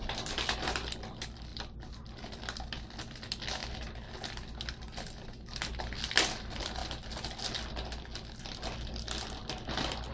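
Plastic wrapper of a two-cookie snack pack crinkling and crackling as it is worked and torn open by hand, a dense run of sharp crackles with one louder snap about six seconds in.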